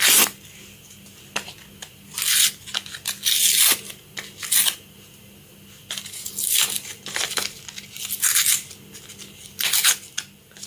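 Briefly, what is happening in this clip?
Energizer AAA battery blister pack being torn open by hand.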